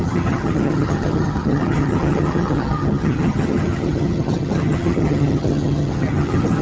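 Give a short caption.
A freight train's cars, a covered hopper and a long string of tank cars, rolling past close by, their steel wheels clattering over the rails in a repeating rhythm.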